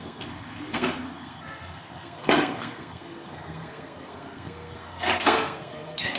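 A few separate knocks and clatters of kitchen utensils against a metal kadai as boiled potato pieces are added to the curry, the loudest about two seconds in and several more close together near the end.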